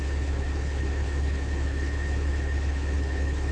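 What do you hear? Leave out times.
LiAZ-5292.65 city bus heard from inside the passenger cabin: engine and running noise with a thin steady high whine.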